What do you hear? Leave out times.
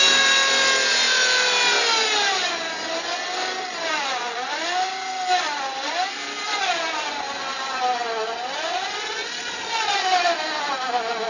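Cheap handheld electric circular saw running and cutting through a plastic barrel.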